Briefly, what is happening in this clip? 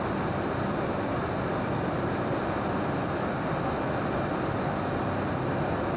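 Steady drone of an ATR 42-500's turboprop engines and propellers with airflow noise, heard inside the cockpit; an even rush with faint steady tones and no change in pitch or level.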